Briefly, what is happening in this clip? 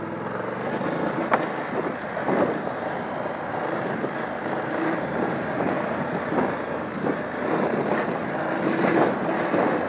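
BMW F 850 GS Adventure's parallel-twin engine running at low revs while riding over rough gravel.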